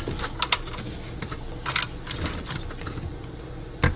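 Hand wrench clicking and scraping on the ignition coil's mounting bolts as they are snugged down: scattered, irregular metallic ticks, with a duller knock about four seconds in.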